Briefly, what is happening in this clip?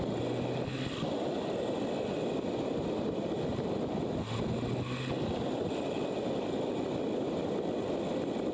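Steady wind rush on a motorcycle-mounted camera while riding at speed, with the motorcycle's engine and road noise underneath; a short low engine hum comes and goes several times.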